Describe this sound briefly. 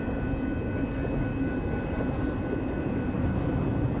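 Union Pacific diesel freight locomotive's air horn.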